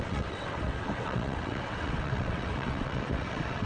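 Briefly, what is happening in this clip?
Large SANY hydraulic excavator working a pile of broken rock: diesel engine running under load, with rocks clattering and grinding against the bucket and each other.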